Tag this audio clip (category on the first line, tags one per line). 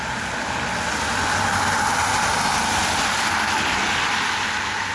Soundscapes > Urban
Car
Drive-by
field-recording